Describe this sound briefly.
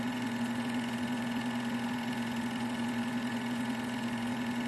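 Sears 'Tower' film projector running as film plays through it: a steady motor hum and whir that holds even throughout.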